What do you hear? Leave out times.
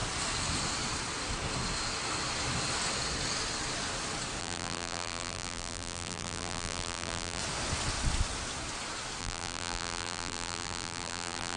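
Heavy rain pouring steadily onto corrugated metal roofs.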